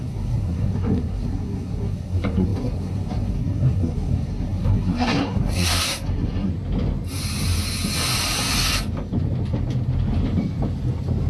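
Andrew Barclay 0-6-0 saddle tank steam locomotive heard from its footplate while under way: a steady low rumble with clicks of the wheels over the rail joints. About five and a half seconds in there is a short burst of loud steam hiss, then a longer one of nearly two seconds.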